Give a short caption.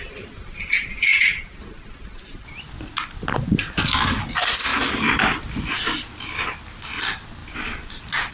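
Crisp golgappa (pani puri) shells cracking and being chewed.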